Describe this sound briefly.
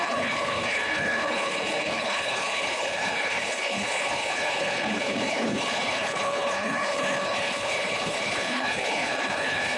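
A steady whirring hiss with a constant high-pitched whine running through it.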